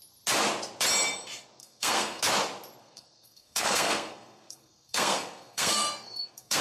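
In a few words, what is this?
pistol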